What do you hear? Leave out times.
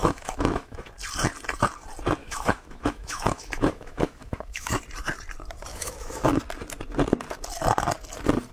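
Crushed clear ice crunched and chewed close to a clip-on microphone: a dense, continuous run of sharp cracks and crackles.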